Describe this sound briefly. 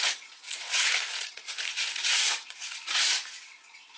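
Brown kraft paper wrapping crinkling and crumpling in a string of short bursts as it is pulled open off a book.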